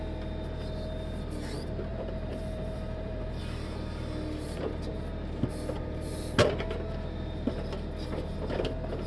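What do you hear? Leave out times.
Kioti DK6010 tractor's diesel engine running steadily while it powers the KB2485 backhoe, with a whine from the hydraulics that comes and goes as the arm moves. A few sharp knocks.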